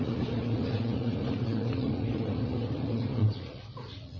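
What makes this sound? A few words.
motor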